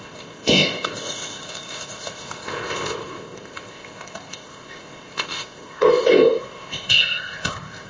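Stainless-steel strainer, spoon and bowl clinking together while blended guava juice is strained to remove the seeds: three sharp metal clinks, one about half a second in and two close together near the end, the last ringing briefly.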